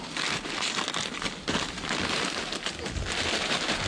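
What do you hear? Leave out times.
Plastic bag of loose coconut fibre bedding crinkling unevenly as it is shaken out by hand, with the bedding pattering down onto the enclosure floor.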